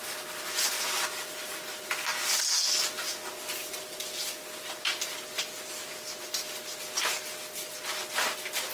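Rustling of a running vest's fabric as folded trekking poles are worked into its back pocket, with scattered light clicks and scrapes. A louder rustle comes about two and a half seconds in, and a sharp click a couple of seconds later.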